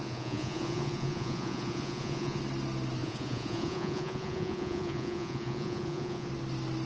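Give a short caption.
An engine running steadily.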